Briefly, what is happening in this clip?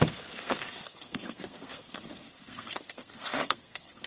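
A canvas bag of tent stakes being unrolled and handled, with rustling and sliding of the canvas.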